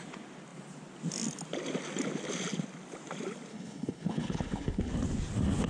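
Splashing water and handling noise as an angler plays a hooked steelhead on a spinning rod and reel, with irregular knocks and rustles. About two-thirds of the way in a low wind rumble on the microphone joins, and the knocks get louder.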